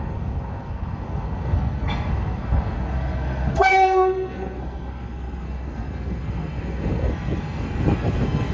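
VL10U electric locomotive hauling a container train, rumbling on the rails as it approaches and passes. About three and a half seconds in it gives one short horn blast, just over half a second long. The rumble grows louder near the end as the loaded container wagons roll by.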